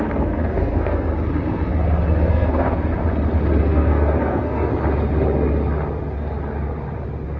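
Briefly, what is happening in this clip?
Japan Self-Defense Force helicopter flying overhead.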